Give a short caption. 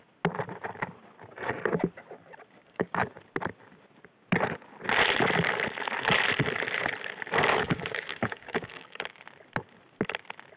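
Rocks and gravel clattering and clacking as they are sucked into a Model 625 HD P hand dredge's suction nozzle, heard through an underwater microphone.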